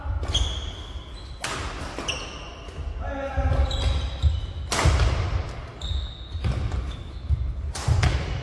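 Badminton rally: rackets sharply striking the shuttlecock several times, the hardest hit about five seconds in, with court shoes squeaking on the floor. The sounds echo in a large sports hall.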